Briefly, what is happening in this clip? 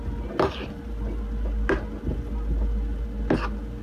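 Spoon clinking against a ceramic bowl while mixing mashed sardines and flour: about seven sharp clicks at uneven intervals, with soft scraping between them.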